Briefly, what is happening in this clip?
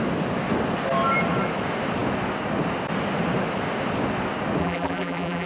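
Ocean surf breaking and washing against the foot of a rock cliff in a steady rush, with wind buffeting the microphone.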